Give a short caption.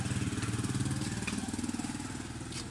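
Small motorcycle engine of a passing tricycle with sidecar, running with a rapid pulsing note.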